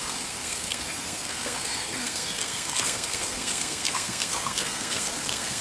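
Sorrel tobiano filly walking under saddle on dry pasture grass: faint, irregular footfalls, becoming more distinct about two and a half seconds in.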